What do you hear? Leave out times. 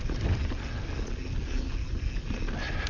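A 2019 Santa Cruz Bronson mountain bike riding down a dirt trail: a steady low rumble of the tyres on the ground, with scattered clicks and rattles as it rolls over rocks and bumps.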